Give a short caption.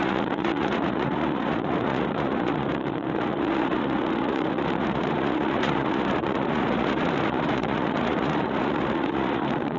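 Baja SSR200 dirt bike engine running loud and steady while riding a woodland trail, its pitch wavering a little as the throttle changes.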